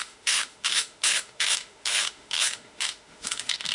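Ratcheting screwdriver driving a screw into the sheet-metal chassis of a car radio. The ratchet rasps on each back-stroke at about two strokes a second, with a quicker run of clicks near the end.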